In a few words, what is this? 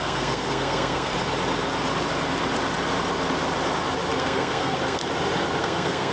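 locomotive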